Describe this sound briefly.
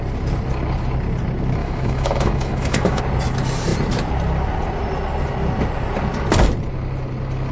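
Engine and road noise inside a truck cab, a steady low rumble.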